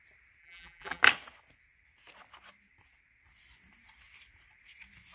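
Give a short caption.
Cards being handled by hand.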